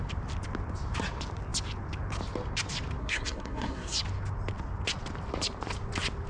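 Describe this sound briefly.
Tennis groundstroke rally.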